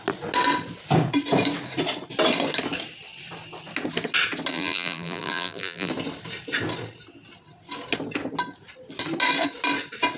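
A spatula scraping and knocking against a cooking pot while cooked biryani rice is mixed. There are irregular clinks and scrapes, with a quieter pause a little past the middle.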